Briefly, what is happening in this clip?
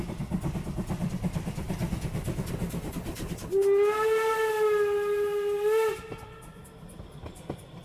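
750 mm narrow-gauge steam locomotive 99 1734, built in 1929 by the Sächsische Maschinenfabrik, approaching with its running sound growing louder.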